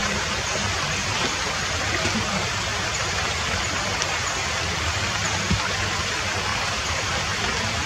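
Steady, even hiss of outdoor forest ambience, with a few faint short high chirps and a light click or two.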